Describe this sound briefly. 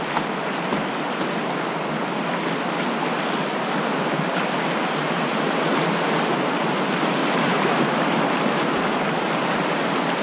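Whitewater rapid rushing and splashing around a kayak, heard close to the water.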